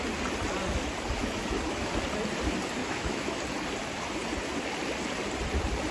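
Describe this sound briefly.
Shallow, rocky mountain river flowing over rocks and riffles: a steady rush of running water.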